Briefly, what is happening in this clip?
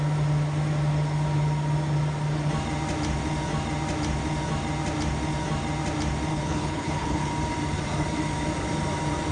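Havesino DFQ3500 kraft paper slitter rewinder running at speed: the paper web runs over the steel rollers and through the circular slitting knives.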